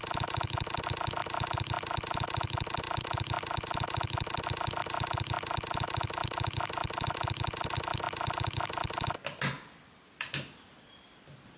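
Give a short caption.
Water from a pump hose pouring and splashing into a glass aquarium, over a steady pump hum.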